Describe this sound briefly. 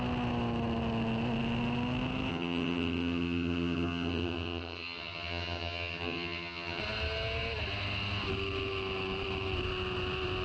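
Sport motorcycle's engine heard from onboard at speed on a track.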